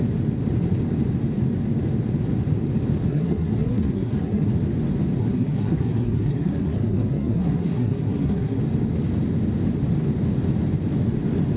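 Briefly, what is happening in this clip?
Cabin noise aboard a Boeing 747-400 taxiing onto the runway: a steady low rumble of the jet engines and the rolling airframe.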